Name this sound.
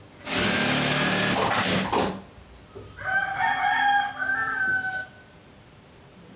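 sewing machine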